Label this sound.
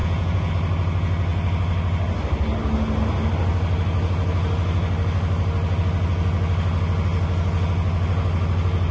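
generator engine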